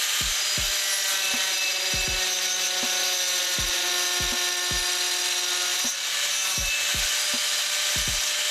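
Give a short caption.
Angle grinder with a 115 mm tungsten-carbide-grit wood-cutting disc, running at speed and cutting through a pine board with a loud, steady whine.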